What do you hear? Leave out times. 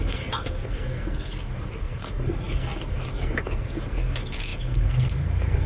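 A person chewing food by mouth, with scattered short clicks and smacks of eating over a low, steady background rumble.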